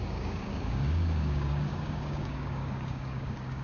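Lexus LC 500h's 3.5-litre V6 hybrid drivetrain as the car pulls away: the engine note rises about a second in, then holds steady and slowly fades as the car recedes.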